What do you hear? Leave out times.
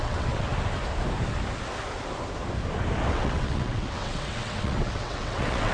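Wind buffeting the microphone of a camera carried by a moving skier, with the hiss and scrape of skis sliding over packed, groomed snow. The noise swells and eases as the skier turns.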